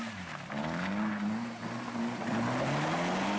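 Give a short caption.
Mercedes-Benz C-Class rally car driven hard on a muddy track, its engine revs rising and falling again and again as it approaches, getting louder as it slides past with wheels spinning and throwing mud.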